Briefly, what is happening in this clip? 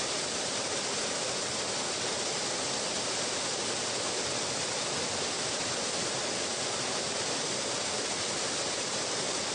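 Small waterfall pouring over a stone ledge into a pool: a steady, even rush of falling water that never changes.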